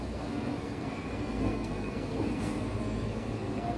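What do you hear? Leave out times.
Steady low rumbling room noise.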